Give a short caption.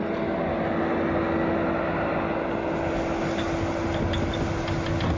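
John Deere compact track loader's diesel engine running under load as it pushes and spreads backfill dirt, with its backup alarm beeping at times when it reverses.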